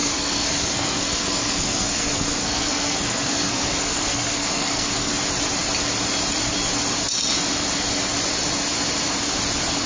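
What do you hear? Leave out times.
Friction stir welding machine running as its spinning tool travels along a seam in an aluminium cold plate: a steady hum with one constant tone over an even hiss.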